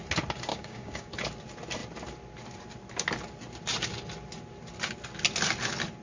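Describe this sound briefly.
Crinkling and rustling of a foil ration pouch being handled in irregular short bursts.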